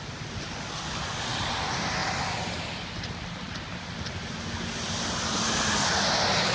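Storm runoff rushing across a flooded paved road: a steady rushing noise with no separate events, growing louder over the last few seconds.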